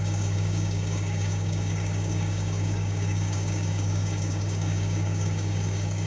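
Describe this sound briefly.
Aquarium pump running: a steady low hum with water bubbling over it.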